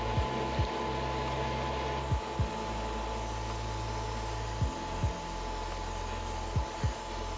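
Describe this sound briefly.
Hobby spray booth's extractor fan running steadily with a constant whine, joined by the hiss of an airbrush spraying primer.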